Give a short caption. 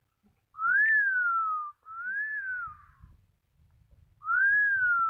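Amazon parrot whistling a tune: a few soft clicks.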